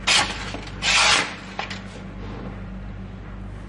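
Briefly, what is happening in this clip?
Damascus folding knife blade slicing through a sheet of paper.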